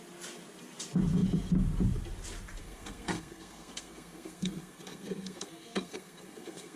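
Heavy steel spindle cartridge set down on a steel workbench, two deep thuds just over half a second in, then scattered metal clicks and taps as a hook spanner is fitted to the spindle nut. A low steady hum lies under it.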